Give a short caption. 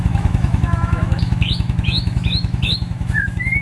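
White-rumped shama singing.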